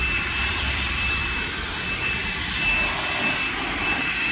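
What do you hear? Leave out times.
Ryobi cordless leaf blower running steadily, blowing water off a wet car body: a rushing blast of air with a steady high fan whine, swelling and fading a little as the nozzle is swept across the car.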